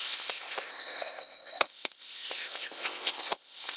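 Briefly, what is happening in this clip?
Rifle shots from hunters' .223 rifles.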